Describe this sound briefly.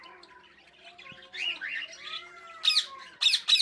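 Pet parrots chattering and chirping.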